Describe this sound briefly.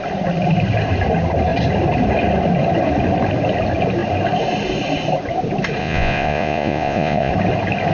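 Scuba regulator breathing heard underwater.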